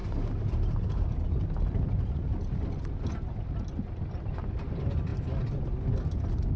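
A moving vehicle heard from inside its cabin: a steady low engine and road rumble with scattered light clicks and rattles.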